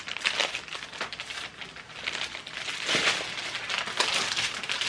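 Plastic packaging crinkling and rustling in irregular crackles as items in plastic bags are handled in a cardboard box, loudest about three seconds in.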